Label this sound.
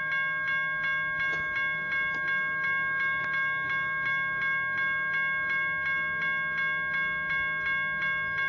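crossing bell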